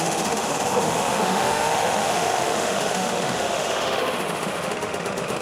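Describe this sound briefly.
British Seagull Forty Plus single-cylinder two-stroke outboard running in a test tank of water.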